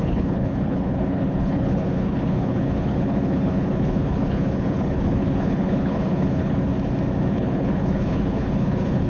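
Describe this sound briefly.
Interior sound of a Mercedes-Benz O530 Citaro bus on the move: its Daimler OM906hLA diesel engine and ZF automatic gearbox run steadily with a steady hum, over road noise and a few faint rattles.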